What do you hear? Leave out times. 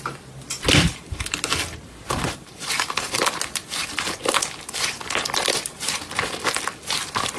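Thick slime being stretched and pressed with the fingers, giving a steady run of small crackling clicks.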